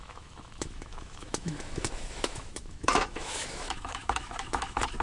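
Irregular clinks and taps of metal camp cookware: a metal kettle set back on the stove and chopsticks tapping a metal cup as a hot drink is stirred. A brief voice about 3 s in.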